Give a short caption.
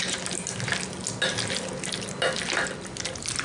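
A hand squishing raw mutton pieces with yogurt and spices in a steel bowl.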